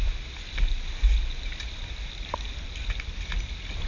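Wind rumbling on the microphone, gusting about a second in, with a faint steady high hum and a few faint clicks.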